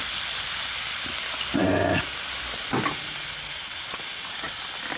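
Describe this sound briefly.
Meat frying on a hot grill plate: a steady sizzle.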